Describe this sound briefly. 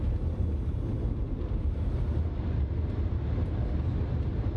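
Vintage CPH 'Tin Hare' railmotor running along the track, its diesel engine and running gear giving a steady low rumble heard from inside the cab.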